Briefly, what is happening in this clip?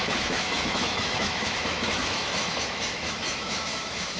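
215-series electric multiple unit pulling out of a station: loud rail noise with wheels clattering over joints.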